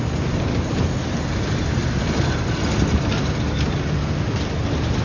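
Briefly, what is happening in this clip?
Steady road noise of a moving vehicle: a low engine drone under tyre and wind hiss.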